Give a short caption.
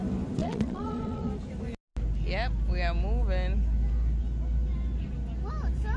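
Jet airliner cabin noise inside a Southwest Boeing 737 as it moves off for takeoff.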